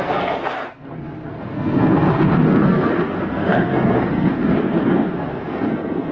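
Jet noise from a HAL Tejas fighter's single GE F404 turbofan as the aircraft manoeuvres, surging and fading. It cuts out abruptly about a second in, then comes back deeper and louder.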